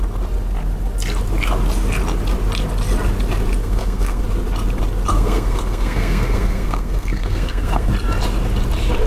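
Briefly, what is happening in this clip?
A person chewing and crunching food close to a clip-on microphone, with many small clicks and crackles throughout.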